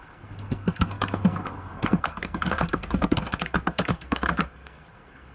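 Typing on a computer keyboard: a quick, uneven run of key clicks starting just under half a second in and stopping about a second before the end.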